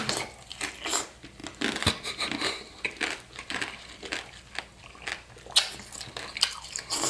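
Biting into and chewing orange segments coated in a thick, hard tanghulu sugar shell. The candy cracks and crunches in sharp, irregular snaps, in denser bursts about five and a half seconds in and again near the end.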